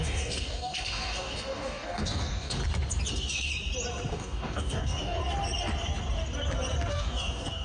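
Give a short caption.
A basketball bounces on a hardwood gym floor in a run of sharp thuds during a game, with players' indistinct shouts and calls. The sound echoes in a large hall.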